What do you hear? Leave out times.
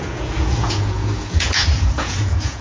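Scattered light knocks and clicks at irregular intervals.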